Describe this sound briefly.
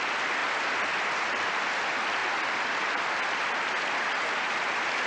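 Concert-hall audience applauding as the soloist walks on stage.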